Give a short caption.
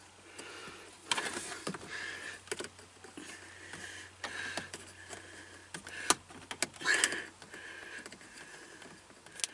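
Hard plastic trim panels of a Toyota Tacoma's centre console being worked loose by hand around the gear shifter: scattered clicks, knocks, scrapes and rattles of plastic.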